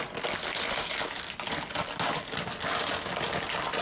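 Wrapping paper being torn and crumpled by hand as a present is unwrapped: a dense crinkling rustle full of small crackles, with one sharper, louder crackle about two seconds in.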